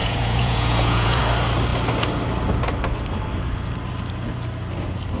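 A motor vehicle's engine running nearby, a steady low hum that swells about half a second in and slowly fades as it passes, with a few light clicks in the middle.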